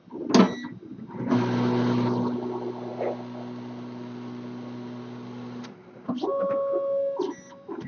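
Two MakerBot desktop 3D printers, a Replicator+ and a Replicator 5th Gen, starting a print: their stepper motors whir as the extruder heads and build plates move into position. A click comes just after the start, then a steady motor hum for a few seconds. After that come short runs of pitched motor whine with small knocks as the axes move in stages.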